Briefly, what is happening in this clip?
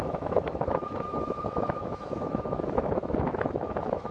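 Narrow-gauge steam train running, heard from a carriage window: steady rattle and clatter of the carriage wheels on the rails.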